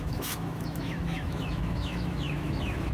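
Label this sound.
bird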